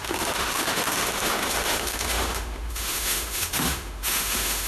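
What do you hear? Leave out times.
Grocery packaging being handled: plastic wrapping crinkling and rustling in close-up.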